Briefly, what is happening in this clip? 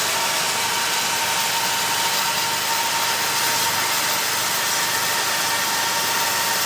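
BNSF diesel locomotives running at speed, heard from a vehicle pacing alongside, their engine sound mixed with road noise from the pacing vehicle.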